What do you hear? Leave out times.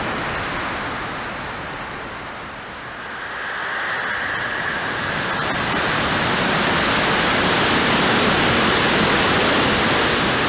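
Loud rushing noise of air and a jet turbine, picked up by a camera riding on a radio-controlled model jet in flight.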